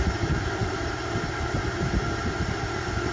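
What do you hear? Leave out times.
A 270 CFM 12-volt marine air blower running steadily, driving air through an ice chest of ice and out of its duct. A steady motor whine sits over rushing air, and the airflow from the outlet buffets the microphone with an uneven low rumble.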